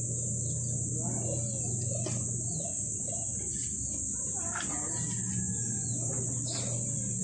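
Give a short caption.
A steady high-pitched drone and a low hum run throughout.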